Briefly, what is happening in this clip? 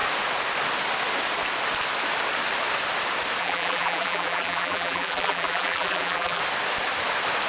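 Hailstorm: hail pelting down steadily, a dense, even hiss of hailstones striking roofs and ground.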